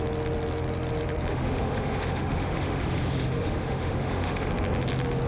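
ATV engine running steadily at cruising speed on a paved road, heard close up from the quad's front rack.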